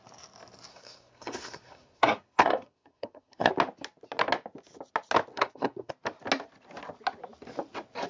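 Small plastic toy bird figure tapped and hopped along a play-set floor by hand: a run of light knocks, several a second, starting about two seconds in.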